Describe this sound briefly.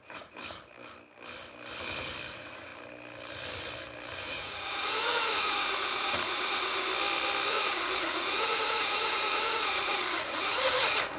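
Electric drill boring a 5/8-inch hole through a lead ballast keel.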